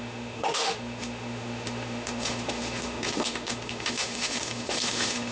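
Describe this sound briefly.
Small plastic storage jars and their packaging being opened and handled: scattered light clicks and taps.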